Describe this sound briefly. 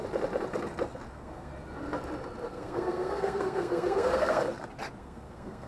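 Scale RC crawler truck's electric motor and geared drivetrain whining as it drives and climbs over rocks.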